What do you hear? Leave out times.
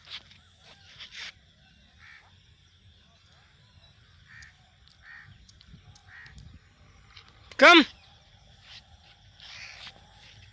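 Birds calling outdoors in scattered short notes, some crow-like, over a steady faint high-pitched hum and a low rumble.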